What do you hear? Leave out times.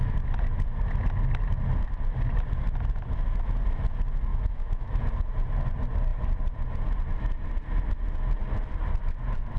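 Steady, loud low rumble inside the cabin of a BMW M3 E92 on track: the car's V8 engine and road noise, with no clear rise or fall in revs.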